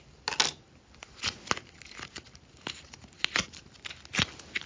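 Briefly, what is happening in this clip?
Small plastic makeup containers handled and opened close to the microphone: irregular sharp clicks, taps and short bursts of crinkling, in clusters with pauses between.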